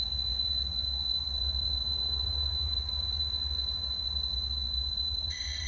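Sharp pocket-computer data cassette playing back on a Sharp CE-152 cassette recorder: a steady high-pitched pilot tone over a low hum. About five and a half seconds in it turns into a denser mix of several tones as the program data itself begins to load into the PC-1401.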